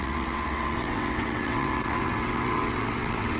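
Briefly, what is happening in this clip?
Engine of a small homemade mini tractor running under heavy load as it pulls a trailer heaped with soil, its note rising and falling again and again as the engine speed changes.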